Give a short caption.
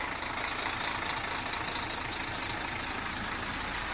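Heavy Mercedes-Benz diesel trucks running at a steady idle.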